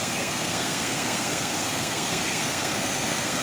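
Flash-flood torrent of muddy water pouring over the edge of a road and down a bank, a steady, even rush of water.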